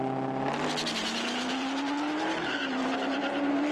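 A Dodge Challenger and a Corvette C7 launching off a drag-strip start line. The engines are held at steady revs, then a little under a second in they leave with a rush of tyre noise, and the engine notes climb and shift as the cars accelerate away.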